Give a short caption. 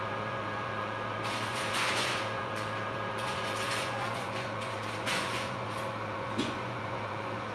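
Steady hum and tones of operating-room equipment, with a phacoemulsification machine's tones.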